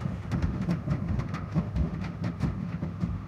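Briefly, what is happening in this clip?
Landpac heart-shaped impact roller drums turning over the soil behind a John Deere four-wheel-drive tractor: irregular knocks and clanks, over the tractor engine's steady low drone.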